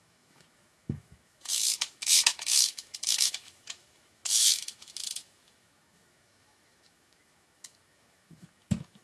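A Shimano TLD 30 two-speed lever-drag fishing reel being handled during reassembly: a run of short, hissy, rasping bursts over a few seconds. Two soft knocks on the table come about half a second in and near the end.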